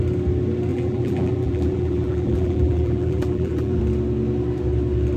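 A steady hum runs throughout. Over it come a few light, sharp clicks and taps: the plastic laptop body and a small screwdriver being handled, with one near the end as the screwdriver is set down.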